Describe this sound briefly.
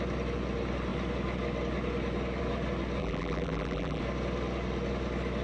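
Engine of a river sand-dredging pump running steadily, an even low drone with no change in pitch.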